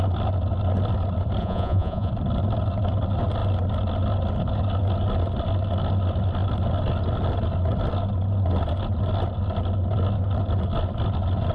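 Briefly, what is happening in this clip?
Steady wind buffeting and rolling noise on a GoPro Hero 7 carried on a bicycle riding a dirt trail: a loud, continuous low rumble with no breaks.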